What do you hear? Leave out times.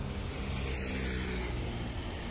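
Road traffic passing close by.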